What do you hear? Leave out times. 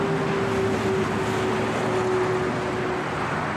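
Road traffic.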